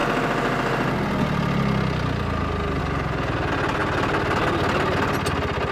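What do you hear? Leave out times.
John Deere 5310 three-cylinder diesel tractor engine running at raised PTO speed, about 1700–1800 rpm.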